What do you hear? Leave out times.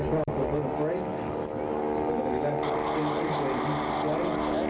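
Engines of propeller planes and a Westland Wasp turbine helicopter flying past overhead in formation: a steady drone made of many pitched tones.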